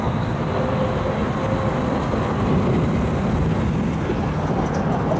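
Steady, heavy road traffic noise, a continuous wash of passing vehicles.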